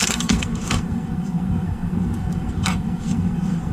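A few faint, sharp clicks and taps over a low steady hum.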